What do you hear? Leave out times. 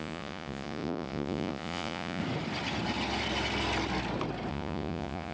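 Mid-1950s Buick station wagon driving past.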